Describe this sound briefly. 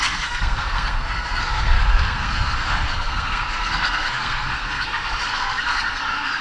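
A large flock of wild geese honking continuously as they take off and fly overhead, many calls overlapping into one dense clamour.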